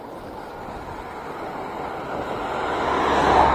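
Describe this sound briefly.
A Chevrolet Niva SUV approaching and driving past.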